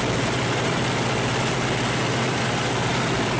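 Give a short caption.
A 1929 Ford Tri-Motor's nine-cylinder Pratt & Whitney radial engines droning steadily in cruising flight, heard inside the cabin. A few momentary dropouts briefly break the sound.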